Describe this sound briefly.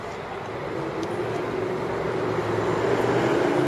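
City street traffic.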